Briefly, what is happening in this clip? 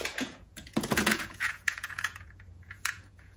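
Diecast metal model cars being handled over a plastic tub full of toy cars: irregular small clicks and taps.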